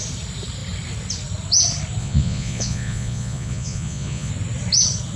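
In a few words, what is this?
bird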